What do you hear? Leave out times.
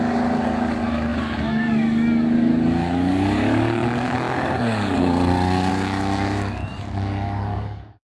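Hillclimb race cars driven hard past the roadside, their engines revving high and dropping back with each gear change, so the note rises and falls many times.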